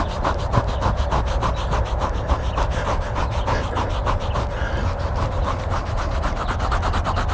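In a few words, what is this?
scratching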